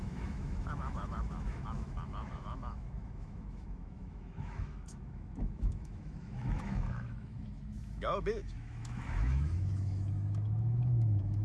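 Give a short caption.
Supercharged 6.2-litre V8 of a Chevrolet Camaro ZL1 at full throttle, heard from inside the cabin.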